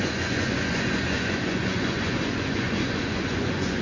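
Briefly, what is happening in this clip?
BNSF freight train of open-topped hopper cars rolling past close by: a steady, loud rumble of wheels on rail with clickety-clack.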